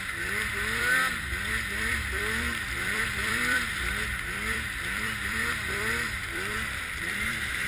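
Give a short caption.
Arctic Cat M8 snowmobile's two-stroke engine, revved up and eased off over and over as it ploughs through deep powder.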